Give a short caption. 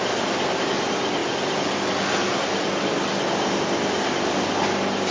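Steady machine noise of automatic LED die-bonding machines running on a production floor: an even whir with a steady high whine and a low hum, and faint rapid ticking from the working bond heads.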